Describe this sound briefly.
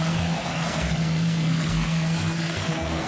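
An engine droning steadily under a broad rushing hiss from a car burning in full flame.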